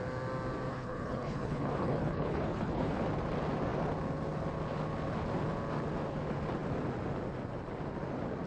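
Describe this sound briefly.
Snowmobile with a 503 Rotax two-stroke engine riding along.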